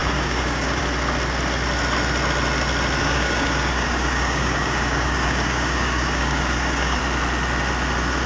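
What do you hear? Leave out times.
Toyota 2.0-litre 16-valve four-cylinder engine of a farm generator, fed on gas, running steadily.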